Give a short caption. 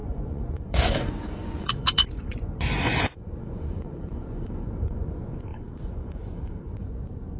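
Steady low rumble of a car cabin.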